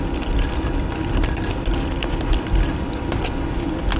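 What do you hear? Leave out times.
Small plastic clicks and taps of a Tyco model locomotive's shell, chassis and trucks being handled and pressed together during reassembly: scattered sharp clicks.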